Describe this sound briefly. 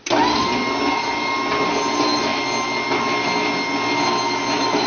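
Genie 3155L belt-drive garage door opener motor running in a test before installation, with a steady whine.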